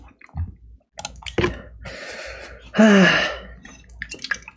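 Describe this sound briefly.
A man's breathy exhale.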